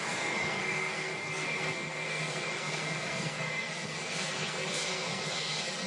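Airbus A320 airliner's jet engines running at taxi power as the aircraft rolls past: a steady rush of noise with a thin high whine over it.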